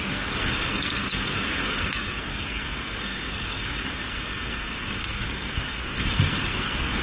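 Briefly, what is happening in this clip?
Steady hum and hiss of a silicone-edge glass lid molding press running.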